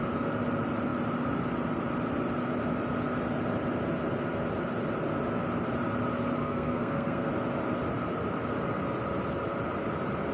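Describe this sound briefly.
Steady machine hum: a constant rushing noise with several steady tones.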